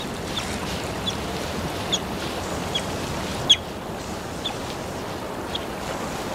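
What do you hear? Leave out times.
North American river otters chirping.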